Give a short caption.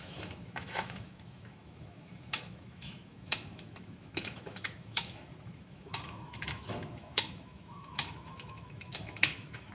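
Pliers clicking and snipping as electrical wires are cut and worked at a junction box: scattered sharp clicks.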